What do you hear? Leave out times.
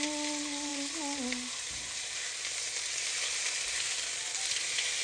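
Pork belly slices sizzling steadily as they fry in a nonstick pan and are turned with tongs, with a couple of sharp clicks. A voice hums short held notes several times over the sizzle.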